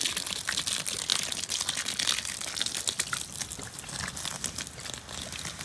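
Dense, irregular crackling and crunching, many small clicks close together, starting abruptly.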